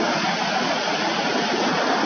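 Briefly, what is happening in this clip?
Sea waves and surf washing steadily, an even rushing noise that swells and eases a little.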